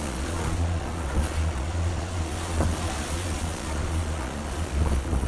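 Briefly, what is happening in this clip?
Strong wind buffeting the microphone and rough sea surging and breaking around a fishing vessel in a storm, with a steady low rumble underneath.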